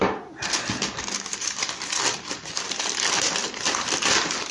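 Thin black plastic mailer bag crinkling and rustling steadily as hands pull it open.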